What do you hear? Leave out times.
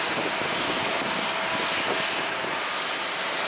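Airliner engines running, heard as a steady rushing noise with a faint steady whine.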